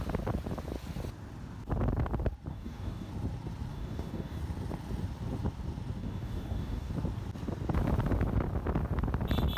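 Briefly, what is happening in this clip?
Wind rushing and buffeting the microphone on a moving motorcycle, over the running engine.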